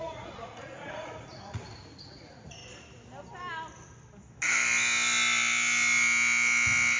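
Gymnasium scoreboard buzzer sounding the end of the quarter: one loud, steady horn blast that starts about halfway through and lasts about two and a half seconds. Before it come crowd voices and a basketball bouncing on the hardwood floor.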